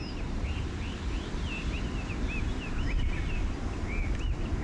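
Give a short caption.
Small birds chirping, many short rising-and-falling calls in quick succession over a low rumbling noise.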